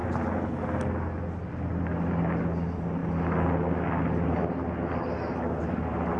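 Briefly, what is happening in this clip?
UH-60 Black Hawk helicopter flying low overhead.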